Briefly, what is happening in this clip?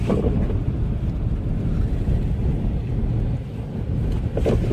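Steady low rumble of a vehicle driving on a snowy road in strong wind, with wind buffeting the microphone.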